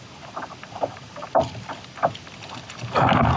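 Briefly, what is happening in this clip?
Water lapping and slapping against a kayak hull in irregular light knocks.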